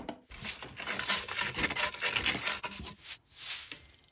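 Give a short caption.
Hands and tools working on copper water pipes under a bath.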